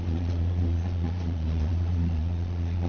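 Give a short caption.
Bangladesh Railway passenger coaches rolling slowly past at close range, their wheels clicking over rail joints now and then over a steady low hum.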